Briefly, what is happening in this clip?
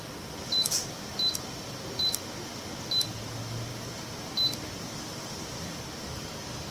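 Short high key-press beeps from the Canon imageRUNNER ADVANCE C2220i's touch-panel as a stylus taps its on-screen buttons, about eight at an uneven pace, over a steady background hiss.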